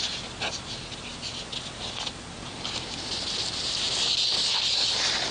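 Soft wet swishing of a pad being rubbed over soapy car paint, growing louder from about halfway, with a few light ticks and drips before it.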